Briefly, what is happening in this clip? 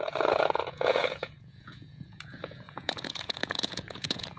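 Marbles rolling down a sand track and clicking against one another as they pile up at the bottom, many sharp irregular clicks.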